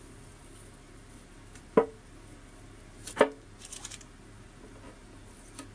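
Two sharp knocks on a metal tea tin about a second and a half apart, each with a brief ring, as the tin is handled. A few faint crackles of masking tape being peeled off the vinyl lettering follow.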